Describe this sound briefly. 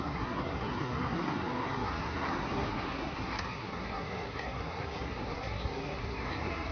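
Ocean surf on a sandy beach, a steady rush of waves washing ashore.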